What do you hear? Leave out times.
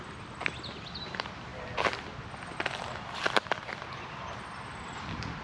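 Footsteps on a dirt walking track: irregular crunching steps and knocks over a steady outdoor hiss, with a few faint, thin, high chirps.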